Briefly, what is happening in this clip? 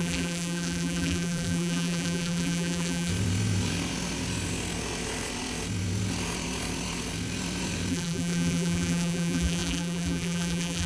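Belt grinder running steadily while a stabilized red cedar handle-scale blank is pressed against the abrasive belt and ground down to its marked outline. The sound of the belt cutting the wood comes and goes over the steady motor hum as the piece is pushed on and eased off.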